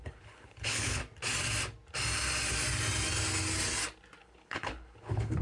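Cordless drill backing out a stubborn, rusted drywall screw. It runs in three bursts: two short ones about half a second in, then a longer run of about two seconds. A few light knocks follow near the end.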